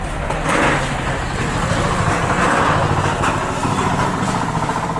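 Steady low engine hum of road traffic, with two brief louder noisy swells, about a second in and near the three-second mark.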